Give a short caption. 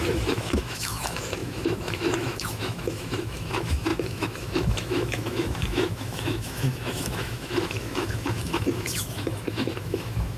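A person chewing and crunching dry clay from small clay pots.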